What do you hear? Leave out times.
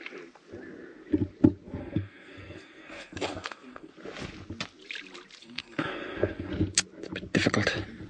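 Stones skimmed one after another across a calm tarn: short sharp knocks and brief splashes each time a stone strikes the water, with quiet gaps between throws.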